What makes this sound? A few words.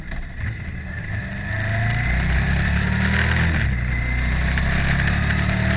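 motorcycle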